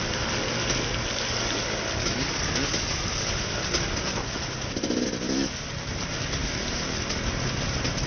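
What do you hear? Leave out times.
Enduro dirt bike engine running under throttle while riding down a muddy, rutted dirt track, heard from the rider's onboard camera.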